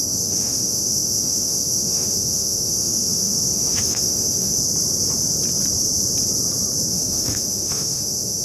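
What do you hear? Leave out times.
Steady, shrill insect chorus droning without a break.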